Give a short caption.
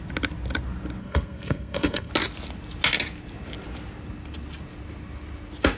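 Light clicks and scratches of fingers and a screwdriver tucking wires and pushing a spade connector onto its terminal on a Dyson DC25's motor housing. The clicks come irregularly.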